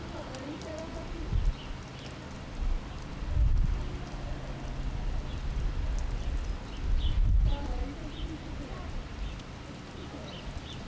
Soundscapes > Nature
Daytime ambient sounds with birds
bird, birds, nature, field-recording